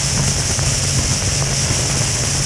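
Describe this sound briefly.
Motorcycle cruising at steady highway speed: the engine holds a constant low drone under heavy wind rushing over the microphone, with road noise.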